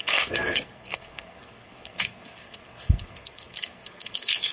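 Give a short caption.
Wrappers of baseball card packs being torn open and crinkled by hand, in about four bouts of crackling with short quiet pauses between.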